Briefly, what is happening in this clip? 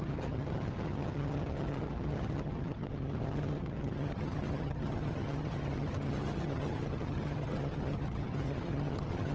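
Wind buffeting the microphone of a camera in a moving car: a steady, loud rumble of wind and road noise.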